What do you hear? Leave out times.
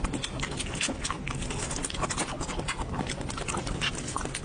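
Close-miked eating sounds of marinated raw shrimp: dense crackling and snapping as the shells are pulled apart by plastic-gloved hands, mixed with wet mouth sounds of chewing and sucking.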